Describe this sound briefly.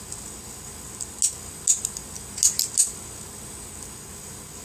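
Small sharp snaps and clicks, about a dozen at irregular intervals, as a hot knife cuts thin support struts away from a 3D-printed model part.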